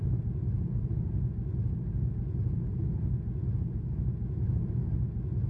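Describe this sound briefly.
Cabin noise of a Boeing 737-800 taxiing, heard from inside the cabin over the wing: a loud, steady low rumble from its CFM56-7B engines at taxi power and the aircraft rolling on the taxiway.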